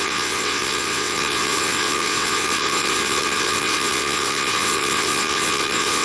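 Electric mixer running at a steady speed, its whisk beating Chantilly cream powder and cold milk in a metal bowl: a steady motor whir that grows a little louder over the first couple of seconds.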